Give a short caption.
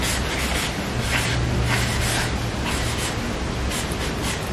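Marker writing on a spiral notepad: a faint run of short, irregular pen strokes on paper.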